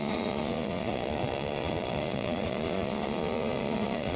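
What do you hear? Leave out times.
Racing motorcycle engine at high revs on track, heard close from a camera mounted low on the bike.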